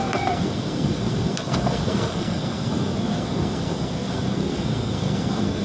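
Pond aerators churning and splashing the water, a steady low rush.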